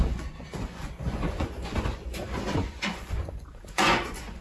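Kitchen handling noise while cookware is fetched to swap to a smaller glass baking dish: light knocks and shuffling, then one sharp clatter about three and a half seconds in, as of a cupboard or oven storage drawer opened among pans.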